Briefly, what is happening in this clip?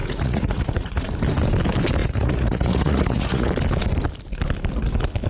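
Wind buffeting the microphone and the rumble and rattle of a mountain bike's knobby tyres over a rough dirt trail at speed, loud and steady throughout.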